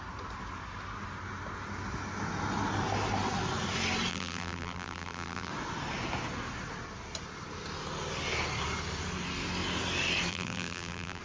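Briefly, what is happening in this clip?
Road traffic: a steady rumble with four vehicles passing one after another, each swelling and fading away.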